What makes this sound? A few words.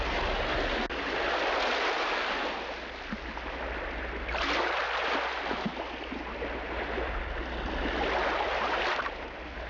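wind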